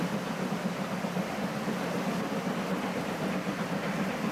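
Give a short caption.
Two German 2-10-0 steam locomotives, DR classes 52 and 50, double-heading a passenger train up a steady gradient. First comes a steady distant rumble as the train works past.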